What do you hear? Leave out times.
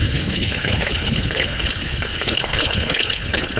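Mountain bike riding fast down a rocky dirt trail: tyres rolling and crunching over dirt and stones, with the bike clattering and rattling over rocks, under a steady rumble of wind buffeting the microphone.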